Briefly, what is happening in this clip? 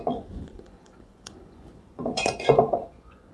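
Irregular clinks and soft knocks, some with a brief ring, as spice-stuffed gunda are set by hand into a glass pickle jar, about a dozen over the stretch.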